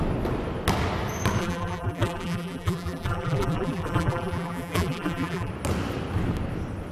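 Basketball being dribbled on an indoor court floor: sharp bounces at an uneven pace, about one or two a second.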